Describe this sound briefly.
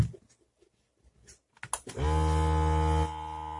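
Rustling and clicks as the blood pressure cuff is handled and wrapped.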